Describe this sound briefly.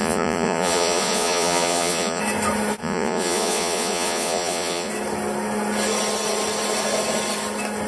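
CNC lathe machining aluminium: a steady machine hum under dense cutting noise.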